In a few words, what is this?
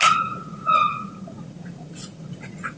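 pen writing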